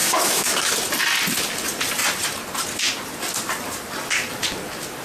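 Short irregular creaks and clicks from a tiller-board rig as a rope pulls an old Hoyt TD-3 recurve bow back to full draw. The loudest comes about three-quarters of half a second in.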